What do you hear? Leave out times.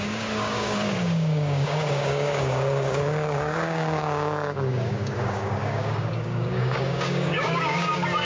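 Rallycross cars' engines running hard, the pitch climbing and dropping as the drivers rev and change gear through the corners.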